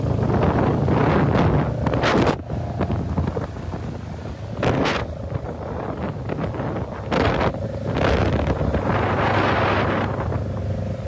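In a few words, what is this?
motorcycle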